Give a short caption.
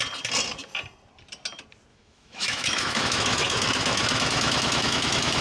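Troy-Bilt snowblower's Tecumseh OHV engine being pull-started.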